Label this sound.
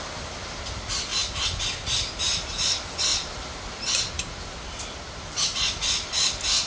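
rain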